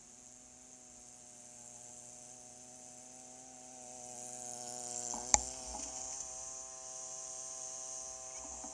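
Snowblower's small engine running steadily, getting louder as the machine comes closer, with one sharp click about five seconds in.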